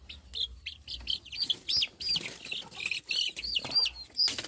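A brood of three-week-old chicks peeping rapidly, many short high calls overlapping, as they are caught by hand. A couple of sharp knocks sound near the end.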